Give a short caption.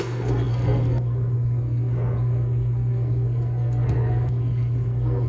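A steady low hum.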